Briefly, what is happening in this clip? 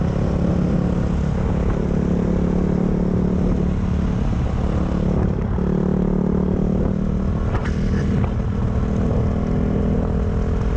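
Dirt bike engine running under way at a fairly steady throttle, its pitch easing up and down as the rider works the throttle, heard from the rider's helmet camera with a low rumble of wind and road noise underneath.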